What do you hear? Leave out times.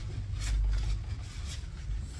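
Light hand rubbing and scraping on the rifle's metal scope rings, with many small irregular clicks and scrapes over a low rumble.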